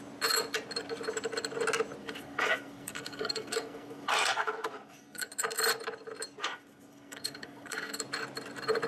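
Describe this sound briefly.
Small metallic clicks and taps of a 4 mm Allen wrench working M5 socket-head bolts that fasten a metal spindle mount to a CNC router's Z-axis carriage.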